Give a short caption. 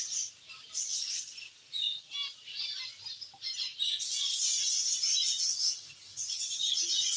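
Zebra finches calling.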